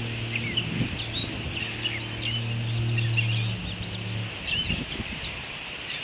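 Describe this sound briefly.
Ospreys giving short, high chirping calls, many times over, against outdoor background noise.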